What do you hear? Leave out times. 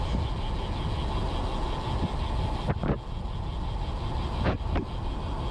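Road bike being ridden: a steady rumble of wind and tyres on the road, with a mechanical rattle from the bike and a few sharp clicks or knocks along the way.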